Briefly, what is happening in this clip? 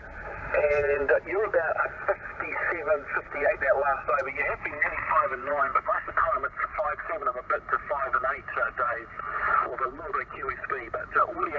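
A distant amateur station's voice received on HF single-sideband through a Yaesu FT-857D transceiver's speaker: talking steadily, thin and tinny, with nothing above the narrow voice band and a steady background hiss. The signal carries the multipath echo typical of a long-haul path.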